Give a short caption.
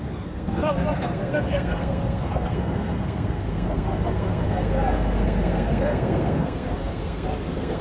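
Fire engines running at a street fire scene, with people talking in the background.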